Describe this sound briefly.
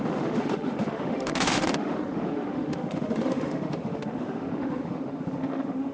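Steady wind rushing over an action camera's microphone while cycling, mixed with the tyres rolling on asphalt and small clicks and rattles.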